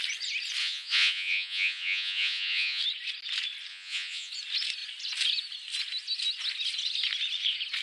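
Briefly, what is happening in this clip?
Many birds singing at once in a faint, unbroken chorus of overlapping chirps, trills and whistled phrases.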